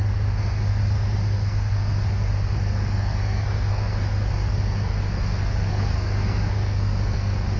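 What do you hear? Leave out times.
Beechcraft Musketeer's single piston engine and propeller droning steadily inside the cockpit, with a strong low hum, on final approach to the runway.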